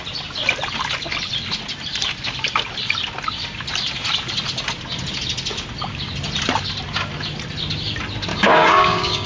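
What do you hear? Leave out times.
Water splashing and sloshing in a stainless steel basin as whole yams are rubbed and washed by hand.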